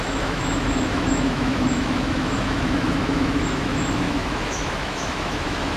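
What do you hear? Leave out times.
Steady rush of flowing river water.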